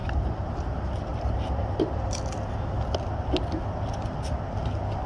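Homemade wooden trebuchet being cocked by hand: scattered small clicks and short scrapes as its arm is pulled down and the cord and sling are handled, over a steady low rumble.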